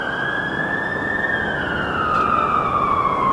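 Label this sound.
siren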